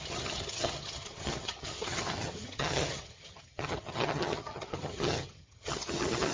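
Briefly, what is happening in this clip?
Black plastic rubbish bags and paper bags in a dumpster rustling and crinkling as a gloved hand rummages through them, with a few brief pauses.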